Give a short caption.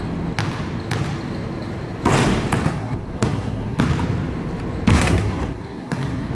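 A basketball being dribbled on a gym floor, irregularly spaced bounces that echo in the large hall.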